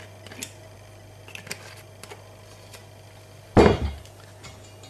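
A few faint clicks of kitchen handling, then one loud, dull knock of kitchenware on the tabletop nearly four seconds in.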